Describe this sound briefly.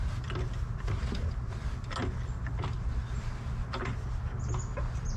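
Scattered light knocks and clicks over a steady low rumble.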